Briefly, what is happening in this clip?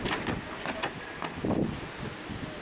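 Fireworks going off: a rapid string of sharp bangs and pops.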